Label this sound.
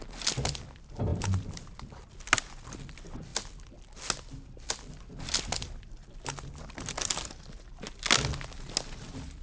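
twigs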